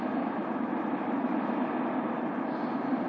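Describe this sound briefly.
BNSF freight train rolling past, a steady rumble of wheels on rail.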